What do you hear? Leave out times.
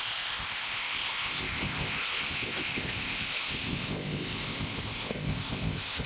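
Narrow-gauge steam locomotive letting off steam: a steady hiss.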